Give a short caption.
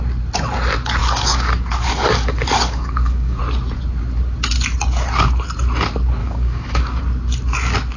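Powdery ice being chewed close to the microphone.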